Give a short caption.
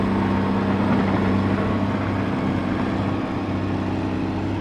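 Caterpillar 140M AWD motor grader's diesel engine running steadily as it plows slush, with a hiss from the blade and tyres on the wet road.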